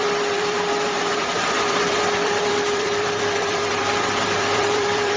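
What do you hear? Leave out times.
A high-speed six-spindle four-side moulder (M623) running, its spinning cutter heads and feed rollers planing timber fed through it. It makes a steady machine hum with a constant whining tone.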